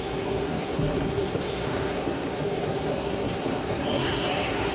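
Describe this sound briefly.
CNC router spindle winding down with a falling whine early on, over a steady hum and hiss of dust extraction.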